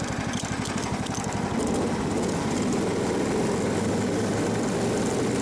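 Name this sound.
snowmobile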